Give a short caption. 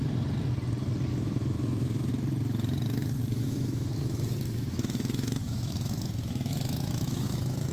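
A field of quarter midget race cars, their single-cylinder Briggs & Stratton Animal engines running together in a steady mixed drone as the pack circles the dirt oval.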